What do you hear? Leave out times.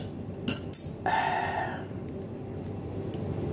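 Someone eating noodle soup: three loud slurps of broth from a spoon, with sharp clicks of the metal spoon and fork against the bowl in between. A steady hum runs underneath.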